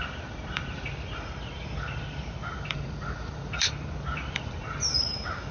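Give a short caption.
Wild turkeys calling softly.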